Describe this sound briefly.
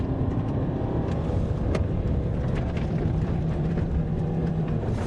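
Fiat Bravo driven hard on a gravel road: loud engine and tyre-on-gravel rumble heard from inside the cabin.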